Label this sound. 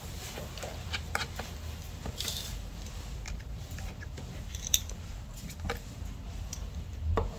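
repair tools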